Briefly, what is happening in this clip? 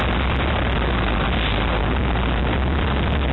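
Heavy wind and road rush on a front-bumper-mounted camera of a Reliant Scimitar Sabre driven at speed on a track.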